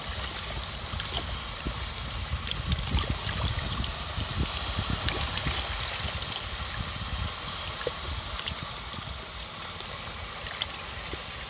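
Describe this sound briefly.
Calm sea water lapping and washing.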